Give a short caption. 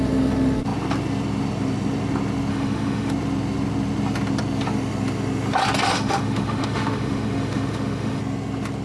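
Mini excavator's diesel engine running steadily while its bucket pushes dirt and rocks.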